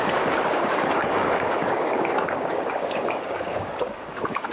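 Water pouring from a plastic jug into a post hole filled with dry concrete mix and dirt: a steady splashing stream with small crackles, tapering off near the end.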